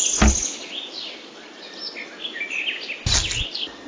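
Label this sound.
bird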